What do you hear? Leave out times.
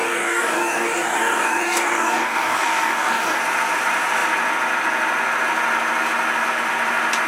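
Electric motor and hydraulic pump of a scrap-metal baling press running steadily with a humming whine while the press works old corrugated tin sheets.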